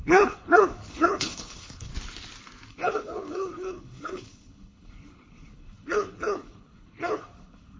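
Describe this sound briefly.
A dog barking in short groups of two or three barks, several times over.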